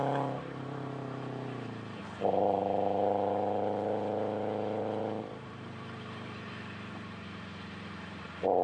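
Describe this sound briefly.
Subaru BRZ's flat-four boxer engine with unequal-length headers giving it a rumble.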